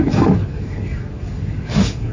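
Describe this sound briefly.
A few short knocks and scrapes of a plastic bait tub and bucket being handled.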